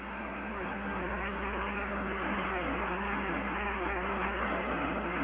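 Steady hiss of an open radio communications channel between transmissions, slowly growing louder, with a steady low mains hum beneath it.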